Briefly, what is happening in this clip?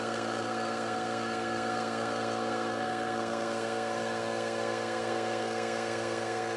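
Brute oil-lubricated air compressor running steadily and pumping up its tank, a constant machine hum. This is a test run-up after the check valve was refitted.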